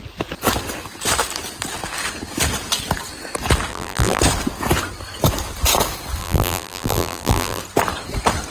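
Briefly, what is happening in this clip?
Footsteps crunching and scuffing on a dirt trail covered in dry fallen leaves, an uneven run of steps.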